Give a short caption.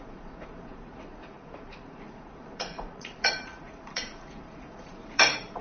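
Metal spoon and fork clinking against a china rice bowl while eating.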